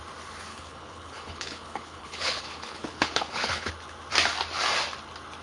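Light handling sounds: a few small clicks and taps, followed by a plastic bag of airsoft BBs crinkling briefly as it is picked up about four and a half seconds in.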